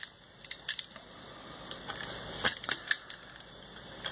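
A snap-off craft knife gives scattered light clicks and ticks as it is handled and its fresh blade works on paper, with quiet stretches between.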